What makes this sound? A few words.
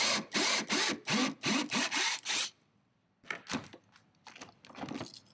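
power drill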